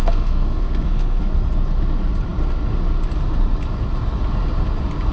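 Road noise heard inside a moving car on a cobblestone street: a steady low rumble from the tyres and engine, with a few faint ticks.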